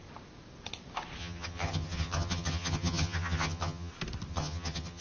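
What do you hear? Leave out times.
Typing on a computer keyboard.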